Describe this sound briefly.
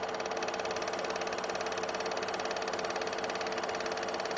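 8mm film projector running: a steady mechanical whir and clatter with a constant hum, unchanged as the picture cuts between scenes.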